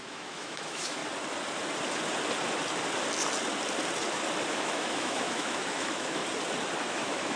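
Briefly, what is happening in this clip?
A small waterfall spilling over rocks into a stream.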